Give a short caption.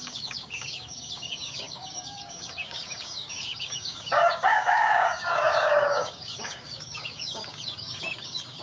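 A crowd of ducklings peeping nonstop in quick, high, falling calls.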